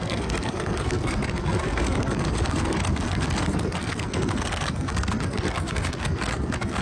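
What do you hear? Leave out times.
Can-Am Maverick side-by-side driving fast on a rough dirt track: engine running under heavy wind buffeting on the microphone, with many short clicks and rattles.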